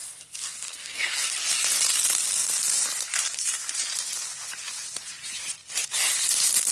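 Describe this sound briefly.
Dry floral foam cubes dusted with gym chalk being squeezed and crumbled by gloved hands.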